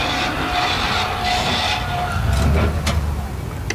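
A travel trailer's electric stabilizer jack motor running, a faint steady whine for about two seconds, then a low rumble.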